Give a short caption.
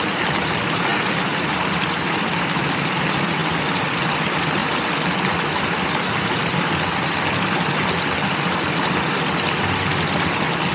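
Water from a cascading wall fountain splashing steadily.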